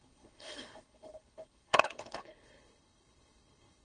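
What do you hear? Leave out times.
Small metal fly-tying scissors clinking on a hard tabletop as they are set down and picked up.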